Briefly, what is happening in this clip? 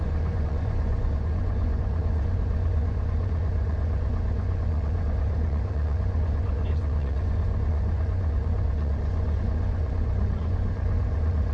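Grumman AA-5 light aircraft's piston engine and propeller running steadily at low taxi power: an even, deep drone heard from inside the cockpit.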